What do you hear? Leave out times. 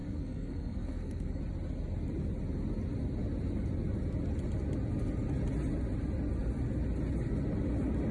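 Cabin noise of an Airbus A321 on its landing rollout: a loud, steady low rumble of engines and wheels on the runway.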